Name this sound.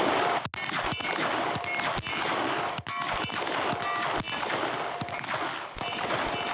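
pistol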